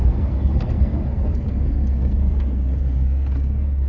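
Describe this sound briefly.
Ford Ranger 4x4 driving up a rough dirt track, heard from inside the cab.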